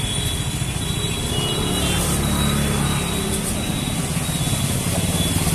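Roadside traffic noise: a motor vehicle's engine running close by as a steady low rumble, swelling through the middle, with a sharp click at the very end.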